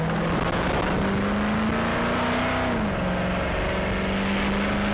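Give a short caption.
Loud car engine and exhaust heard from inside the cabin, accelerating hard through the gears: the pitch climbs and drops back at each gear change.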